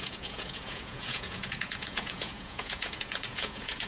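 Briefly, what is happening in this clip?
Mongolian gerbils gnawing and shredding a strip of paper.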